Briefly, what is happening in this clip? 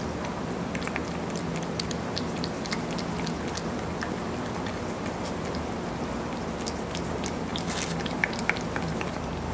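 A cat licking yogurt off a plastic spoon.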